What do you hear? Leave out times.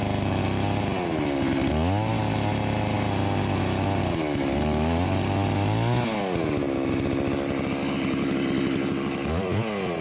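Large 660-class two-stroke chainsaw cutting into a tree trunk, its engine speed rising and sagging repeatedly under the load of the cut.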